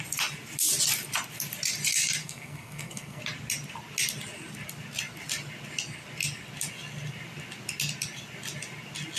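Tape being peeled off a rolled canvas by hand: a scatter of small, faint clicks and crackles.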